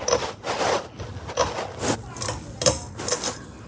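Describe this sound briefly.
A ceiling fan's speed control being worked to switch it to medium: a run of irregular clicks and rattles.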